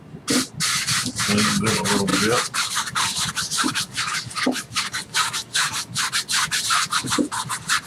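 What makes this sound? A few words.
paintbrush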